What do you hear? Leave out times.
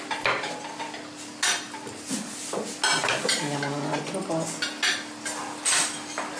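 Kitchen clatter: a knife knocking on a wooden cutting board and dishes and cutlery clinking, a string of separate sharp knocks and clinks.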